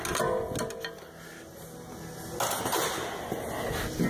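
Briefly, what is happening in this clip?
Metal clanks, knocks and scraping from a rear brake caliper being worked loose by hand off the rotor and bracket. The irregular clicks come in clusters.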